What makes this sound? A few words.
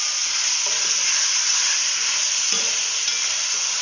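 frying food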